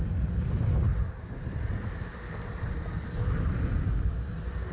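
Wind buffeting the microphone of a camera carried on a moving electric scooter: a loud, gusty low rumble that peaks about a second in and then wavers at a lower level.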